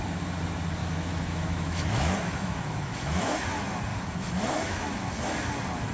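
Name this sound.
truck engine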